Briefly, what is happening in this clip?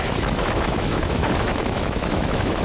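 Go-kart engine running hard on track, its note shifting up and down with the throttle, under loud wind rushing over the onboard camera microphone.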